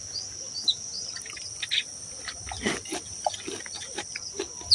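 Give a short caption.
Close-up chewing of crunchy fried grasshoppers (nsenene): faint, irregular crisp crunches and mouth clicks as they are bitten and chewed. A steady high-pitched hum runs underneath.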